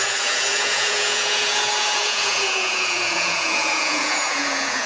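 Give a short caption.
Sliding compound miter saw starting with a rising whine and running at full speed while its blade cuts through a wooden board.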